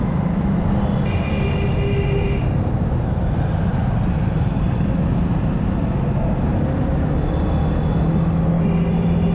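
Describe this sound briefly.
Yamaha R15M's single-cylinder engine running under steady wind and road noise while riding through city traffic.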